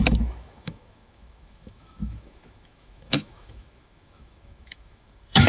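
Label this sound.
air rifle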